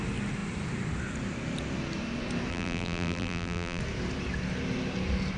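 Steady low engine noise of street traffic, a motor vehicle running close by.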